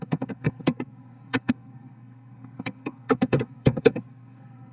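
Typing on a computer keyboard: quick runs of keystrokes, with a pause of about a second near the middle, over a faint steady hum.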